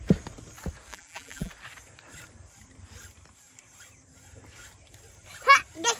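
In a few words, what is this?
child voice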